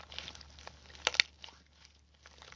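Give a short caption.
Slime being kneaded and squeezed by hand, giving irregular crackles, clicks and squelching pops.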